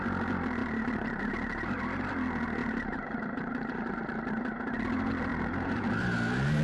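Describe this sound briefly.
Dirt bike engine running hard under the rider, its pitch rising and falling with the throttle.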